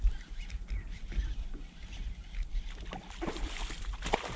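A hooked northern pike thrashing and splashing at the lake surface beside the paddleboard, with a run of sharp splashes from about three seconds in. A steady low rumble lies under it.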